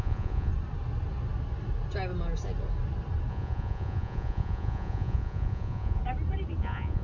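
Steady low rumble of road and engine noise inside a moving car's cabin. Brief voices are heard twice, around a third of the way in and near the end.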